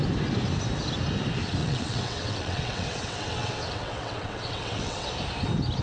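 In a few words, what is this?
background rumble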